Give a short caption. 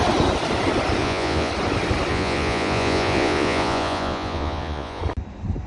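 A Southeastern Class 395 Javelin electric multiple unit passing by, a loud rushing noise without a clear engine note.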